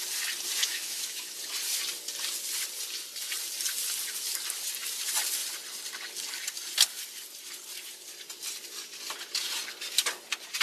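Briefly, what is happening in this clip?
Camouflage netting rustling and crackling as it is pulled and draped by hand.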